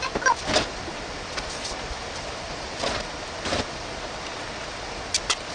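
Canned-tomato sauce simmering in a frying pan: thick bubbles pop now and then over a steady hiss.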